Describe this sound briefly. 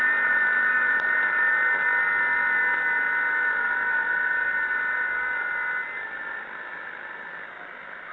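Unexplained radio signal heard through a receiver: a chord of several steady whistling tones held over a hiss.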